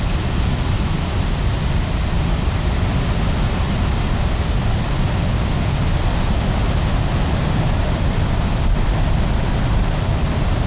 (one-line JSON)
{"title": "Tempelhofer Feld, Berlin - wind in birch trees", "date": "2019-08-17 15:50:00", "description": "place revisited (often here, if possible...) wind in the birches\n(Sony PCM D50, Primo EM172)", "latitude": "52.48", "longitude": "13.40", "altitude": "42", "timezone": "GMT+1"}